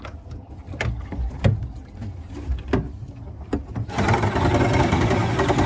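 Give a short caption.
Small homemade outboard boat motor being started: a few sharp knocks and clicks as it is worked.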